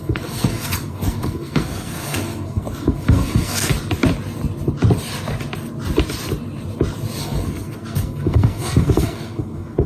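Pandesal bread dough being kneaded by hand on a floured wooden chopping board: soft, irregular thuds and rubbing as the dough is folded and pushed against the board.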